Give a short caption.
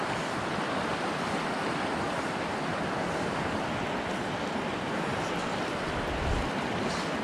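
Fast river current rushing steadily over rapids.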